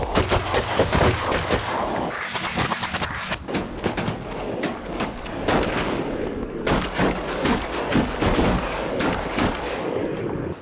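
Rapid, overlapping volley of many shotgun blasts from a group of duck hunters firing into a flock of ducks flushing off the water, the kind of massed volley duck hunters call a 'rain out'. About three and a half seconds in it switches to a second volley that sounds duller.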